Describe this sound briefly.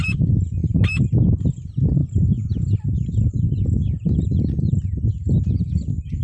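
Female francolin (teetar) calling: a run of about ten quick, evenly spaced high notes.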